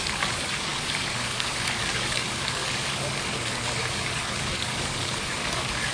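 Water from a 110-GPM floating pond-skimmer fountain falling back onto the pond, a steady splashing spray.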